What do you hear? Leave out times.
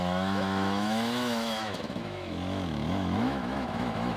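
Husqvarna two-stroke enduro motorcycle engine revving hard and unevenly, its pitch rising and falling again and again as the throttle is worked on a steep climb.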